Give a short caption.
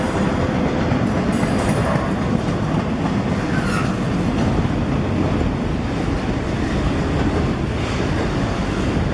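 A diesel freight train rolling past on a curve.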